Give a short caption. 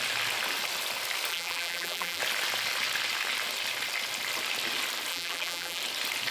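Rohu fish steaks shallow-frying in hot oil in a kadhai.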